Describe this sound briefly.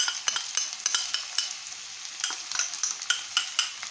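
Chicken strips, onion and green pepper frying in oil in a stainless steel pan: a steady sizzle with many short sharp crackles and clicks.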